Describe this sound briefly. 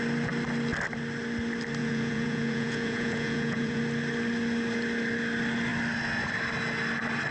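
Twin Seven Marine 557 supercharged V8 outboard engines running steadily at high speed, with water rushing and spraying past the hull.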